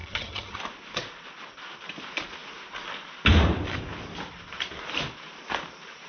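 Handling noises: scattered light clicks and knocks from snake tongs and a hook, and footsteps, with one heavy thump about three and a half seconds in.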